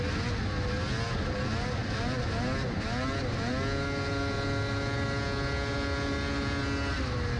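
1981 Arctic Cat snowmobile's two-stroke engine racing, heard from on the sled with heavy wind on the microphone. The engine note wavers up and down through the first half, then holds one steady high pitch for about three seconds before dropping near the end.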